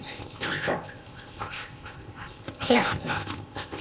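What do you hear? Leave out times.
Siberian husky vocalizing in excited play.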